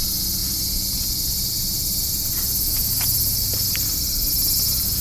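Steady high-pitched droning of an insect chorus over a low rumble, with a few faint short chirps about three and four seconds in.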